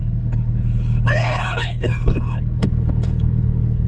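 Steady low drone of an idling vehicle engine, with a short burst of voice about a second in and a couple of light clicks near the middle.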